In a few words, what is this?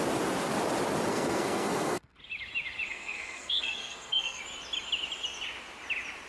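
lake waves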